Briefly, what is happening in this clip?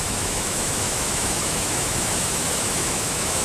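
A river in flood, brown floodwater churning and rushing past a bridge abutment: a steady, loud rushing of water that does not let up.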